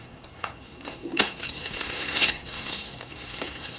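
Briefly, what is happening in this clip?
Scattered clicks and knocks of cables and a power adapter being handled and plugged in.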